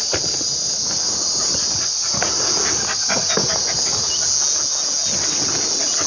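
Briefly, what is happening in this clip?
A steady, high-pitched chorus of insects, with faint scattered footsteps and rustles on dry ground.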